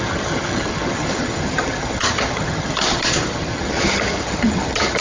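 A stiff plastic bag of dry cat food crinkling and clicking as it is held up and nosed by a cat: a click about two seconds in, a quick cluster of three a second later, and two more near the end, the last the loudest.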